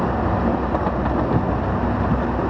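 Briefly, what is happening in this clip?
A 15-inch-gauge train running, heard from on board: a steady rumble of wheels on the rails with a rush of air.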